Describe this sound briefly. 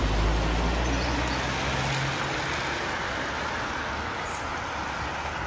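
A car engine running as the car moves off down the street.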